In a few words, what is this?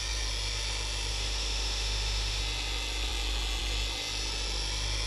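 polisher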